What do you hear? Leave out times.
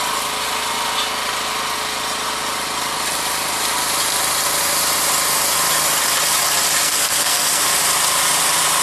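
Two-stage walk-behind snowblower's small engine running steadily while it blows snow out of its chute. It grows gradually louder as the machine comes closer.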